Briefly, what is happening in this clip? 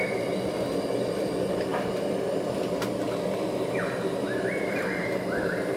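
Small portable camping stove burner running with a steady, even rushing noise.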